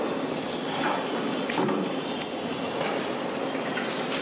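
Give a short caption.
Hot oil sizzling and bubbling in a large metal cooking pan, with sharp knocks and clicks now and then.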